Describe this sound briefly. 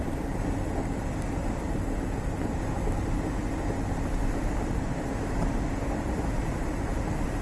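Four-wheel drive travelling along a sand beach, heard from inside the cabin: steady engine and tyre noise.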